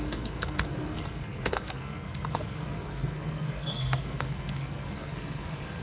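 Computer keyboard keys clicking in a few short, scattered runs of keystrokes, over a steady low hum.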